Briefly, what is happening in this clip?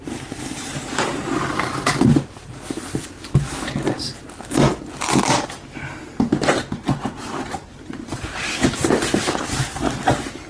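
Cardboard shipping box being opened by hand: irregular scraping and rustling of cardboard and packing.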